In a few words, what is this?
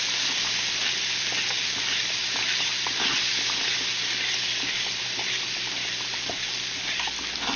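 sizzling gravy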